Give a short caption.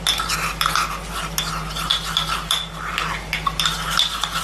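A metal spoon scraping and clinking inside a glass jar of chili crunch as chili oil is scooped out.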